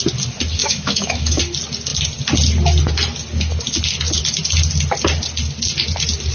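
Baby sucking and swallowing from a feeding bottle: irregular small wet clicks and gulps.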